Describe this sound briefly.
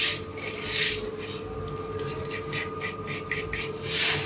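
Pencil lead scratching across drawing paper in short strokes.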